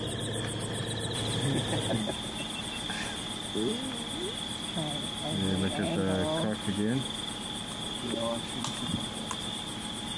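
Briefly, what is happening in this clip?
Steady high chirring of night-time crickets.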